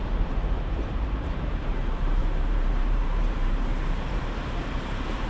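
Steady city road traffic noise from a wide multi-lane road, a constant wash with a deep low rumble.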